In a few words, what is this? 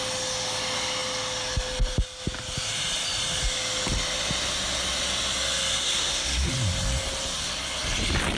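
vacuum cleaner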